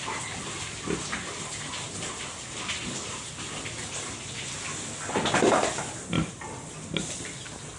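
A white domestic pig grunting, with one louder, longer grunt about five and a half seconds in and a couple of short, quieter sounds after it.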